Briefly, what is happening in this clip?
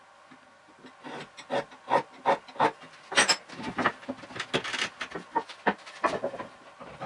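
A quick, irregular series of wooden knocks, taps and scrapes as boards and hand tools are handled, fitted and set down on a wooden workbench, played back sped up. It starts with a few knocks, grows into a busy run of taps, and ends with the sharpest knock.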